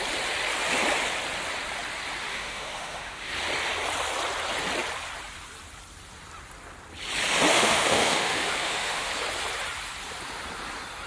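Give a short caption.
Small waves breaking and washing up a sandy beach.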